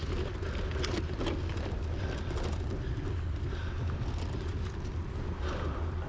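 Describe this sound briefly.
Running noise of a cyclocross bike being raced: tyres on the course and the chain and frame rattling, with sharp clicks now and then, under a steady low rumble of wind on the microphone.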